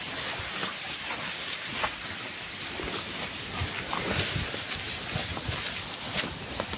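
Dry grass rustling and crackling underfoot in irregular short ticks as someone walks through tall grass, over a steady high hiss.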